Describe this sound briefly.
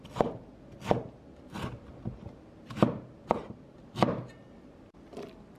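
Kitchen knife chopping tomatoes on a wooden cutting board.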